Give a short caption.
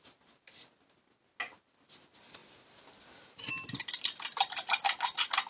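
Metal fork beating a raw egg in a bowl: a few scattered light taps.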